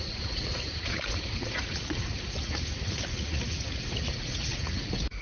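Steady rush of a swollen, fast-flowing river, with scattered rustles and snaps from someone moving through leaf litter and brush on the bank, under a thin steady high tone. The whole ambience changes abruptly near the end.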